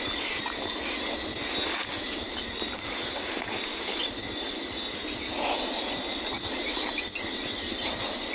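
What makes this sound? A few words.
chirping animal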